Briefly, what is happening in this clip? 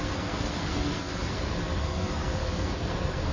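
Düsseldorf SkyTrain suspended monorail running: a steady low rumble and hiss with a few faint steady hums.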